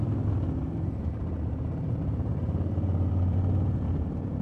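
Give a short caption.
Harley-Davidson V-twin motorcycle engines pulling away and accelerating.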